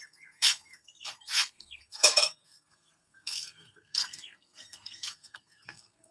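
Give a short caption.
Stainless-steel pots and bowls clinking as they are carried, with footsteps and scattered sharp knocks; birds chirp now and then.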